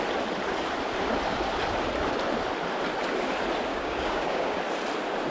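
Shallow river rapids rushing over rocks: a loud, steady rush of fast-flowing water.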